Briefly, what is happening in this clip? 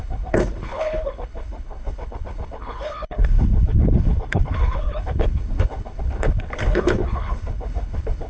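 Chickens clucking repeatedly, with a few sharp clicks and taps of plastic bottles being handled.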